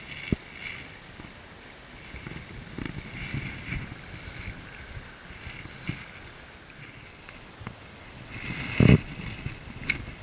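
Spinning reel cranked in short turns, a light whirr, with rustling and handling noise as the angler moves through brush. One loud knock about eight and a half seconds in.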